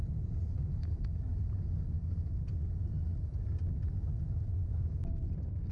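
Car driving on a gravel road: a steady low rumble, with light ticks of gravel now and then.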